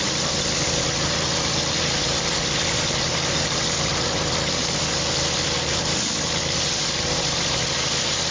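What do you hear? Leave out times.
Pressure washer engine running steadily while a rotary surface cleaner is pushed over a concrete sidewalk, its water jets making a constant hiss.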